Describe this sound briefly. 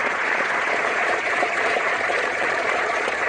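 Concert audience applauding.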